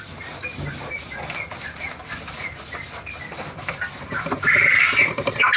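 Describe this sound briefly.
Lovebirds disturbed in a wooden nest box.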